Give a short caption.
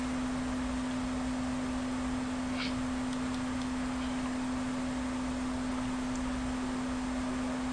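A steady low pure tone, like an electrical hum, holding one pitch without change under faint background hiss.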